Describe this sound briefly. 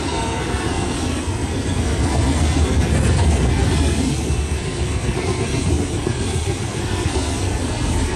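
A train passing close by on a main line.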